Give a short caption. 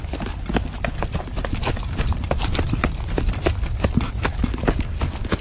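Trail runners' footsteps at a run, quick irregular footfalls over a steady low rumble.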